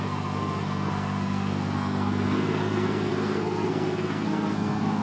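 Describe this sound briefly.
A boat's engine drones steadily.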